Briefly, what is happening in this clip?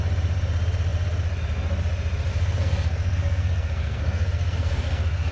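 Engine running with a steady, loud low rumble; a fainter whine rises and falls over it late on.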